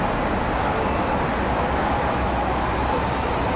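Steady road traffic noise of a busy city street, with vehicles passing close by.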